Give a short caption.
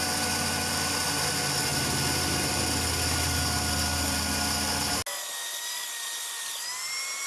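Tool post grinder on a mini-lathe, its high-speed rotary burr whining as it mills flats on a metal workpiece held in a locked chuck.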